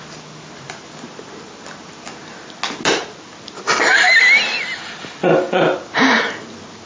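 Bedlington terrier snuffling and snorting into a plush toy as it chews it: quiet at first, then a short snort about two and a half seconds in, a longer wheezy breath about a second later, and three short snorts near the end.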